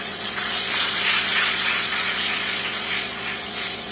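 Audience applauding, a soft even patter that swells in the first second and slowly dies away.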